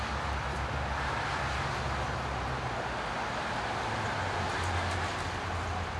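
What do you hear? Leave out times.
Steady low rumble of road traffic, rising and falling as vehicles pass.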